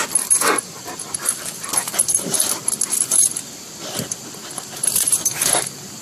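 Large dog sniffing and snuffling close to the ground in clusters of short bursts.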